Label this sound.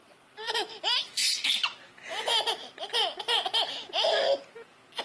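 baby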